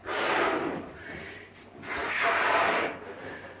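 A balloon being blown up by mouth: two long breaths rushing into it, the second louder than the first, with a short pause between them.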